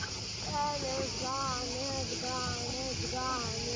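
Indistinct voices talking at a distance, over a steady high-pitched drone of cicadas.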